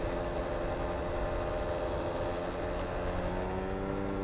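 Motorcycle engine running at riding speed. Its note sags a little and then climbs again about three and a half seconds in, with wind rumble on the microphone underneath.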